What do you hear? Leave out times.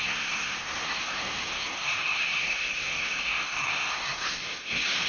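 Handheld electric angle grinder cutting through steel T-bars, a steady high metallic grinding whine.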